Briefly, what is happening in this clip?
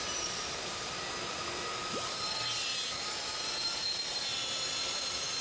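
Steady factory-floor machinery noise, with several constant high-pitched tones and an occasional falling squeal.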